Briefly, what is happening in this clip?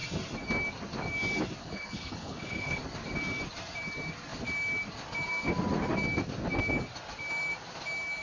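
BharatBenz 2823C tipper truck reversing.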